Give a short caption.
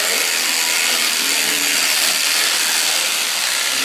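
Electric shearing handpiece running steadily as it cuts through an alpaca's fleece: a continuous buzzing hiss with a faint high whine.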